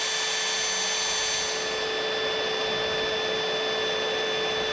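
Electric drill running at a steady low speed, boring a small pilot hole into forged steel held in a vise: an even motor whine over the grinding of the bit in the metal.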